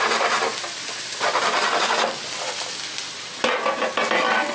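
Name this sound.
box grater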